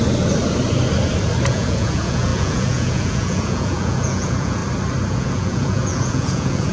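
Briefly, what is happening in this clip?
Steady engine hum and hiss of motor traffic.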